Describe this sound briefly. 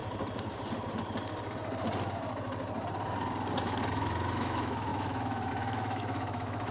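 Motorcycle engine running as the bike is ridden slowly over a rough dirt track, its note rising and falling gently with the throttle.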